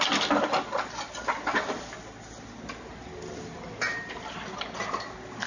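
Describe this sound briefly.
Yanmar mini excavator digging.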